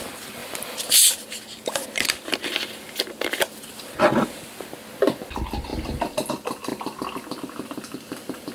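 A plastic bottle of grape soda is opened, with a few clicks and short hisses, and then poured into a glass mug. The soda fizzes as it fills.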